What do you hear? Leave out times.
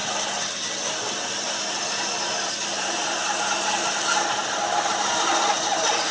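Bandsaw running and cutting a curve through a thick block of glued-up hardwood: a steady hiss of the blade in the wood over a low motor hum.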